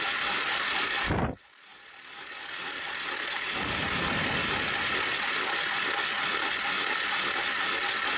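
Steady mechanical running noise of a motorized toy train. About a second in there is a loud knock and the sound cuts out abruptly, then fades back up over the next couple of seconds.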